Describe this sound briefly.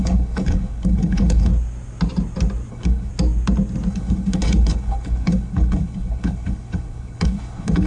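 Screwdriver working the heatsink screws over a desktop CPU cooler: irregular small clicks and taps of metal and plastic, with a steady low hum underneath.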